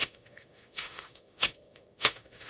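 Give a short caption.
Glossy slime being squished, pressed and stretched by hand: runs of sticky clicks, pops and crackles as it is squeezed and pulled apart, with a few sharper pops and short lulls between handfuls.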